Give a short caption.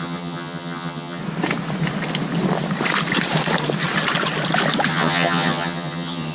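Irregular splashing and rustling at the water's edge while a hooked channel catfish is fought on rod and line close to the bank, over a steady outdoor hiss.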